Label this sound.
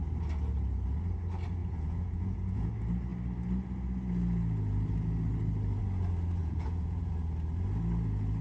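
excavator engine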